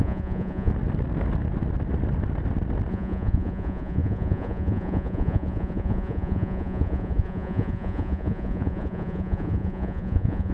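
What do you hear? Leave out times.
Honda NC700X motorcycle riding at road speed: wind rushing over the camera microphone, with the bike's parallel-twin engine and tyre noise underneath in a steady low rumble.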